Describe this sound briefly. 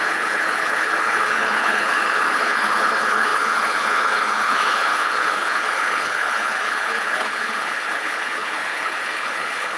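HO scale model trains running on the layout.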